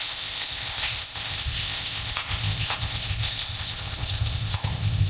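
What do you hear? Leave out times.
Boiled potato pieces sizzling steadily as they fry in hot oil in a stainless steel kadhai, with a spatula scraping and clicking against the pan now and then as they are stirred.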